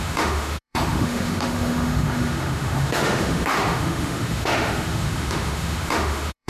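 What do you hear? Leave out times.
Fastballs smacking into catchers' leather mitts in a bullpen.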